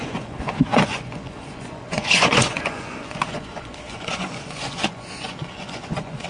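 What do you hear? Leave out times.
Packaging being handled.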